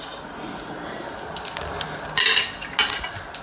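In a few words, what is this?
spoon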